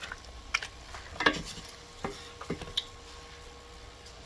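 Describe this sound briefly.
Dry lasagna noodles handled in a baking dish.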